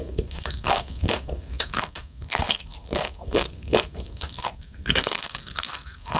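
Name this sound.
chewing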